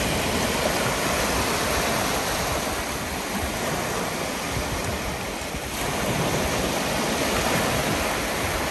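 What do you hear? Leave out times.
Calm Black Sea surf: small waves breaking and washing up the shore.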